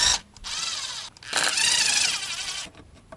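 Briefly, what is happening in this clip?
Cordless drill/driver running in two bursts, backing out screws on the Bosch P7100 injection pump.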